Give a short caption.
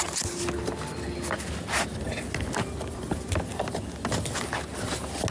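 Scattered light knocks and taps at irregular intervals.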